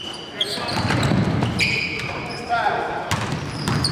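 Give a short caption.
Basketball game on a hardwood gym floor: the ball bouncing and dribbling, short high squeaks of sneakers, and players' voices calling out, all echoing in the large hall.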